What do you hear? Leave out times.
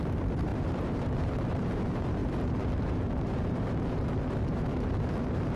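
Triumph motorcycle at highway speed: heavy wind rush over the microphone with a steady engine drone underneath.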